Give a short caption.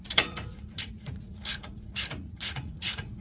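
Hand ratchet clicking in quick strokes as it loosens a tie rod end nut.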